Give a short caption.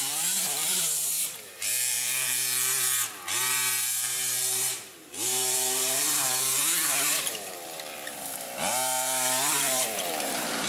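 Two-stroke petrol engine of a large-scale MCD RC car with a Beetle body, revved up and down in repeated bursts. Its pitch rises and falls many times, and it drops back to a quieter idle between throttle bursts.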